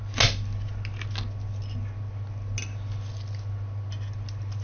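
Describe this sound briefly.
Scattered sharp clicks and taps of a plastic pry card against an iPhone 6S's aluminium back housing, made while prying at a torn battery adhesive strip.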